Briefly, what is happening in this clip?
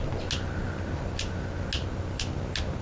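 Fidget Cube's toggle switch being flicked back and forth: about two dozen sharp plastic clicks at an uneven pace.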